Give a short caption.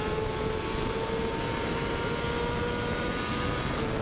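BMW S1000RR inline-four sport-bike engine pulling hard at highway speed.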